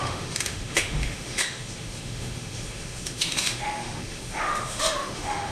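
Kitchen knife peeling the skin off a cassava root, giving a few short sharp scraping clicks. An animal calls in short pitched cries a few times.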